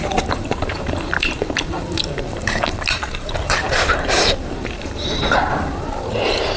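Close-up eating sounds of spicy instant noodles: chewing with scattered sharp wet mouth clicks and a few short slurping smears.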